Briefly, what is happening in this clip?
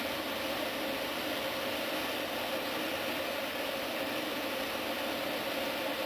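Steady whirring machine noise from a running Vitronics XPM3 820 reflow oven, growing gradually louder as its hood rises open.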